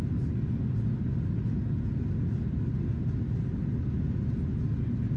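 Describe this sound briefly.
The cabin of a Boeing 737-900ER in its climb after takeoff: the CFM56-7B engines and rushing air make a steady, loud, low roar, heard from a seat over the wing.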